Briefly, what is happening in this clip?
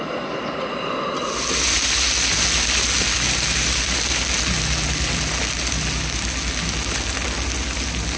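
Hash browns frying in a hot pan on a camp stove.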